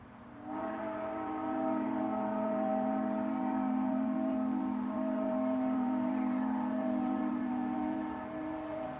St. Mary's Hill - Whistle heard from St. Mary's hill
The whistle was recorded at 17:00 from the top of St. Mary's hill Owen Sound, Ontario. This is at a distance of apx. 2 km from the whistle itself.